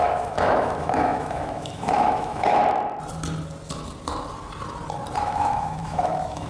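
Slate pencil pieces being bitten and chewed close to a lapel microphone: a run of sharp, brittle crunches, roughly one a second.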